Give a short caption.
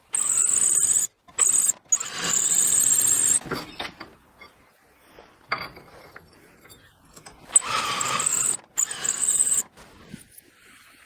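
Cordless drill running a countersink bit into pre-drilled holes in steel flat bar, cutting in short runs with a high-pitched whine. The runs come in two spells.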